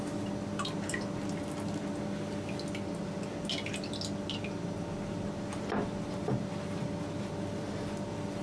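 Egg, oil and water sauce dripping off a rolled yufka pastry back into a glass bowl: a few soft, scattered drips and taps. About five and a half seconds in there is a sharp knock, the loudest sound, as the roll is handled over the plate of breadcrumbs. A faint steady hum runs underneath.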